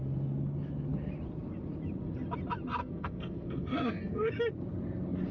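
Honda car's engine and tyre noise heard from inside the cabin while driving along, a steady low drone. Short voice sounds come between about two and five seconds in.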